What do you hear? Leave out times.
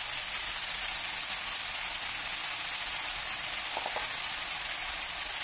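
Ground beef, onion and green pepper sizzling steadily as they fry in pork lard in a pot on a gas burner.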